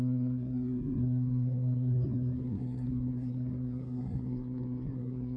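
Steady low drone of sustained deep tones; the lowest tone fades and a slightly higher one comes in about two and a half seconds in.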